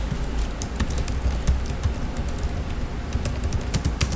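Typing on a computer keyboard: a quick, irregular run of keystrokes over a low steady hum.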